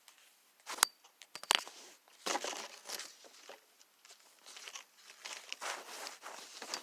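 Handling noise from a phone's microphone pressed into bedding: two sharp knocks, about one and just under one and a half seconds in, then rustling and rubbing of fabric against the phone in uneven stretches.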